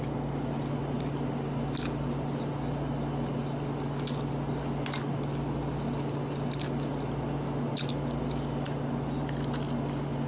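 A person eating rice and lamb by hand: chewing and biting with small wet mouth clicks and smacks scattered through, over a steady low hum.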